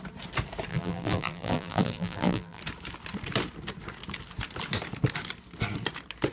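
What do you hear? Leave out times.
Paper and plastic rustling and crinkling, with irregular knocks and crackles, as a small dog scrambles around inside a plastic bin of wrapping-paper rolls.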